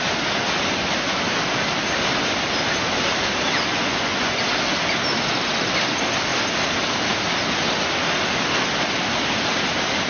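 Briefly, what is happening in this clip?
Loud, steady rushing of white water tumbling down a rocky stream.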